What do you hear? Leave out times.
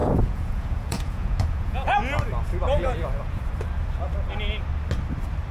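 Outdoor volleyball rally: players' shouted calls come and go across the court.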